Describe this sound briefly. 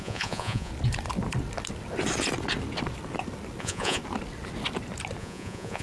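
Close-miked mouth sounds of eating soft mousse cake: wet smacking and chewing clicks, with the spoon now and then scraping the plate.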